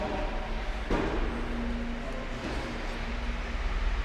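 Lamborghini Gallardo's V10 engine idling with a steady low rumble. There is a single sharp knock about a second in.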